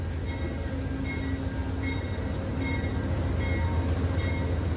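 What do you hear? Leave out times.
Freight cars rolling past with steady wheel and rail rumble, joined by an Amtrak GE P42DC diesel locomotive pulling in alongside.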